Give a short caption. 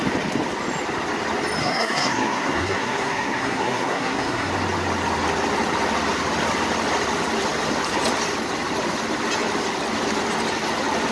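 A 1991 BMY M925A2 6x6 military truck's Cummins 6CTA8.3 turbo-diesel running as the truck drives through muddy water, with its tyres churning and splashing spray. The sound is a steady, dense rush.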